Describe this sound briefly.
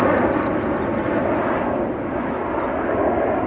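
Airbus A330-300's Rolls-Royce Trent 700 turbofans at climb thrust just after takeoff: a loud, steady jet roar.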